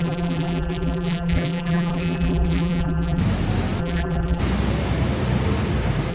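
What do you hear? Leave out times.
Steady road-traffic noise of motorcycles and cars moving along a busy street, with a heavy low rumble and no pauses.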